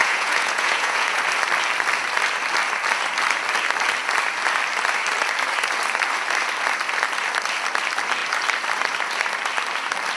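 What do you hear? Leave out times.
Audience applauding.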